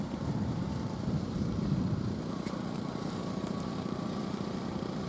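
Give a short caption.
Road traffic engines, mainly goods trucks, running steadily as they pass.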